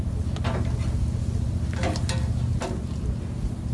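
Metal tongs and spatula clicking and clinking against a steel mesh grill grate as a slab of pork ribs is set down, a few irregular sharp taps over a steady low hum.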